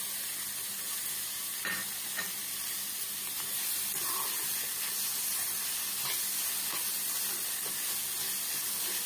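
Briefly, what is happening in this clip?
Grated beetroot sizzling as it fries in hot oil in a small stainless-steel saucepan, with a metal spoon stirring and clinking irregularly against the pan.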